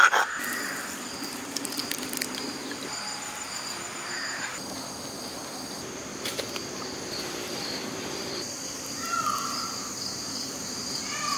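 Steady high-pitched chirring of insects such as crickets, with a few faint clicks and two short faint calls near the end.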